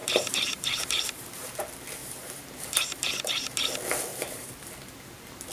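Ribbon and shiny gift-wrap paper rustling and crinkling as hands tie a bow on a wrapped box, in two clusters of short crackles with small clicks.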